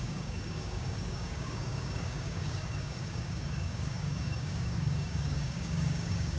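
Steady low rumble of outdoor background noise, with faint, steady high-pitched tones above it.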